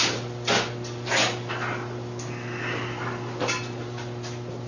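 Several short knocks and clatters of hard objects being picked up and set down while searching for a loose axle bearing, over a steady low hum.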